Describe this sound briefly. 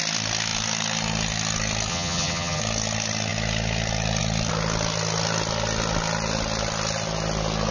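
John Deere 5210 tractor's three-cylinder diesel engine running steadily under heavy load, pulling two disc harrows through the soil.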